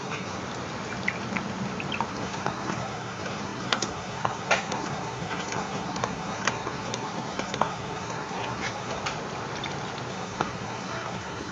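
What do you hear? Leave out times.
Domestic duck dabbling its bill in a shallow bowl of water: faint, scattered clicks and patter.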